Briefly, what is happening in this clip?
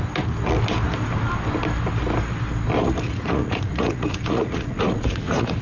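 Screwdriver loosening the hose clamp on a car's air intake duct: irregular light clicks and scrapes of the tool and parts, over a steady low hum.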